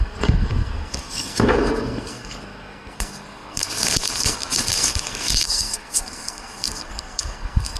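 Plastic packaging being handled and unwrapped, crinkling and crackling. There is a sharp click a little under one and a half seconds in, and the crackling is thickest about three and a half to five and a half seconds in.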